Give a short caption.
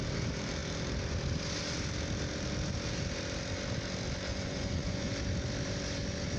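Motorcycle engine running steadily at riding speed, heard from the saddle under a steady rush of wind and road noise.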